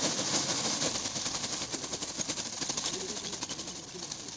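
Lump charcoal pouring out of a plastic bag onto the ground, a dense clattering of many small knocks that eases off toward the end.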